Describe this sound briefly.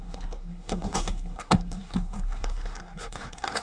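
Plastic wrap crinkling and tearing as a sealed trading-card box is unwrapped and handled, with irregular rustles and clicks of cardboard and wrapper.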